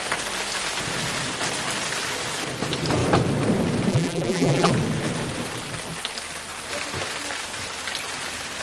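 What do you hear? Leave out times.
Steady rain falling, with low rumbles of thunder.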